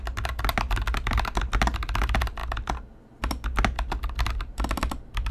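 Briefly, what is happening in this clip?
Steady, fast typing on an NK65 Entry Edition mechanical keyboard with lubed Gazzew Boba U4T 62g tactile switches and MT3 keycaps, recorded up close. The keystrokes come in a dense, even stream.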